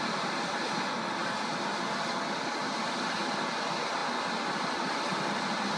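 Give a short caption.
Boeing 787 Dreamliner taxiing on its jet engines at idle thrust: a steady rush of jet noise with a thin, steady high whine.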